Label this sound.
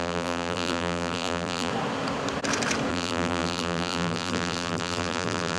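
camera shutter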